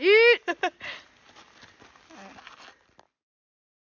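Women laughing together: two high, loud laughs in the first half second, then quieter laughter and voices trailing off, before the sound cuts off about three seconds in.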